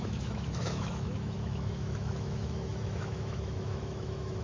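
A boat's engine running steadily: a low, even hum with several held tones.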